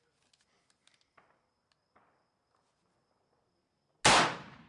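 A single loud .30-30 rifle shot about four seconds in, sharp at the start and then dying away in an echoing tail over most of a second. The round is a handload primed with a magnum pistol primer instead of a large rifle primer.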